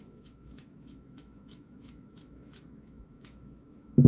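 Light, irregular ticking as a small screwdriver backs a screw out of the handle of a Spyderco Shaman folding knife, about three or four ticks a second, then a single dull thump about three and a half seconds in.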